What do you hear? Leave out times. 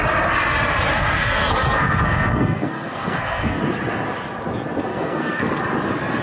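Turbine whine and jet rush of a giant-scale radio-controlled F-15 Eagle model jet flying past.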